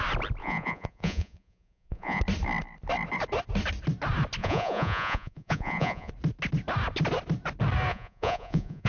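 Turntable scratching: rapid, choppy record scratches with quick sweeping pitch glides, cut up in a fast rhythm, with a brief break about one and a half seconds in.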